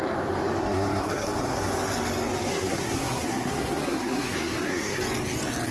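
Field of Sportsman stock cars racing around a paved short oval, many engines running together in one loud, steady drone. It grows brighter through the middle as the pack passes close by.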